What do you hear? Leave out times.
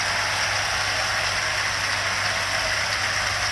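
Large concert-hall audience applauding steadily and at length, demanding an encore, on a 1953 broadcast recording with a steady low hum underneath.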